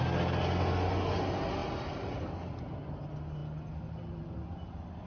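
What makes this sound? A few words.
truck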